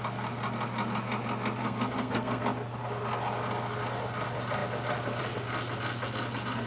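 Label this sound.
band saw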